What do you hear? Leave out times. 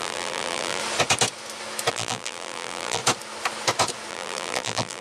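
Steel Japanese chisel driven by a hammer into a softwood timber beam, chopping out a dovetail socket: quick runs of sharp blows, several at a time, with short pauses between runs.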